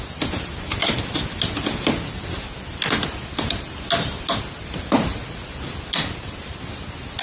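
Looming hook clicking against the plastic pegs of a Rainbow Loom as rubber bands are lifted off and looped over: about a dozen quiet, sharp clicks at irregular intervals, some in quick pairs.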